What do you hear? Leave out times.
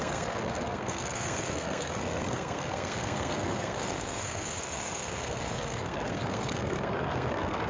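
Steady rush of wind on the microphone mixed with motorbike road noise, riding at speed on a wet road.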